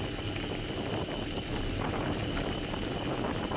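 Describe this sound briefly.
Bicycle tyres crunching over a loose gravel track, with the bike and camera rattling and wind on the microphone.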